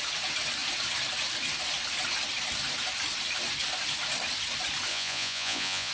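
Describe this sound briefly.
Steady, even hiss with no clear ticking or chime in it.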